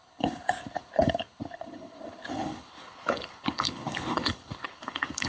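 Close-miked eating and drinking mouth sounds: swallows of a drink and scattered wet mouth clicks, the loudest about a second in.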